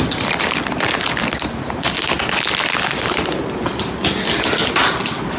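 Small clear plastic bag crinkling as it is handled and opened by hand to get the game piece out, in quick irregular crackles that are busiest through the first half.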